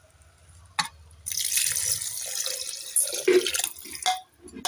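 Water poured into an aluminium pressure cooker onto fried moong dal and fish-head masala: a click about a second in, then the pour for about two seconds, then a few short knocks near the end.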